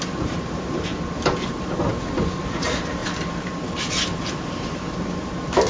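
Hands handling paper-wrapped salt pork and cookware: short rustles of paper and a couple of light knocks, one about a second in and one near the end.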